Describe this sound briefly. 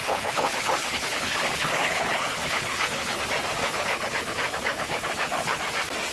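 Hot-water pressure washer jet hissing through a lance onto a semi truck's fuel tank, side panels and wheel, with water spattering off the metal and tyre.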